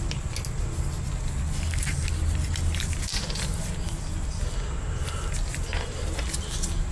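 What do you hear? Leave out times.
Chrome ratchet sockets clinking and clicking as they are handled and sorted to find the right size, in scattered sharp strikes over a low steady rumble of handling noise.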